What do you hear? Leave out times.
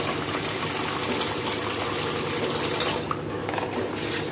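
Water poured in a steady stream into a bowl of green chilli-mint paste, splashing into the liquid as the bowl fills: a litre of water being added to make pani puri water.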